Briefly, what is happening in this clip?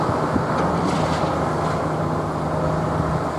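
Steady low diesel engine hum from heavy vehicles over outdoor traffic noise, with a few faint ticks.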